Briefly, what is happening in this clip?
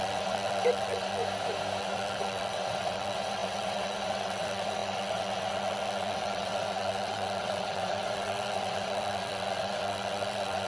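Small craft heat gun (embossing gun) running, a loud steady rush of blown air over a steady motor hum.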